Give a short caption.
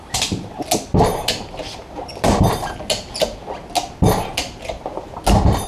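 Ratchet strap being cranked to pull a hydraulic cylinder's gland out of the barrel: a run of sharp ratchet clicks.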